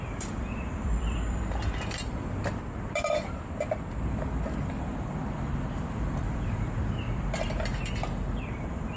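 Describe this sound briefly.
A few light clinks and taps of spice containers and utensils being handled on a camp table.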